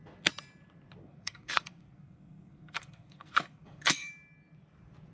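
Sharp metallic clicks and clacks from an AR-15 chambered in 7.62x39 as its action is worked by hand, typical of clearing a feeding problem from a troublesome magazine. The loudest clack comes about three and a half seconds in and rings briefly.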